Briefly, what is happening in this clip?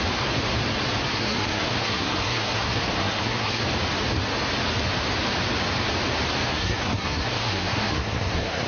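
Niagara Falls: a steady, deep rush of falling water.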